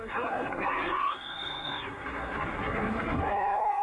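Stadium crowd noise at a football match. A long, steady, high whistle sounds about a second in and lasts about a second, and a held pitched call or horn comes near the end.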